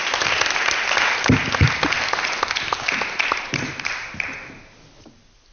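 Audience applauding, a dense patter of claps that thins and dies away about five seconds in. Two louder low thumps stand out about one and a half seconds in.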